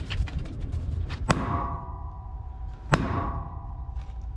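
Hammer blows on the seized steel cylinder pin of a boom lift: two hard metal-on-metal strikes about a second and a half apart, each ringing on briefly, with a third strike right at the end. The pin does not budge.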